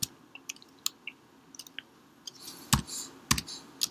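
Computer keyboard keys clicking as a few characters are typed one at a time, irregular single presses with pauses between them and a few louder presses in the second half.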